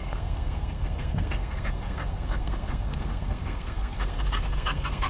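A dog panting in quick, irregular breaths.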